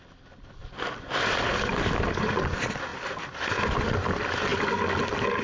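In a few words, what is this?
rustling leaves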